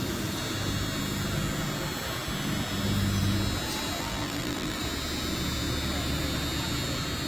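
Steady background hum of an indoor arena with indistinct, distant voices; no single sound stands out.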